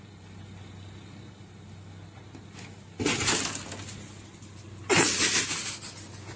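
Car windshield wipers scraping across a snow- and ice-covered windshield: two harsh scraping sweeps about two seconds apart, the first about halfway in. A low steady hum runs underneath.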